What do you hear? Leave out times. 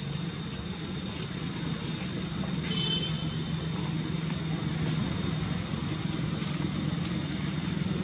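Steady high-pitched insect buzz from the surrounding vegetation, one unbroken tone that runs on without pause, over a faint low rumble.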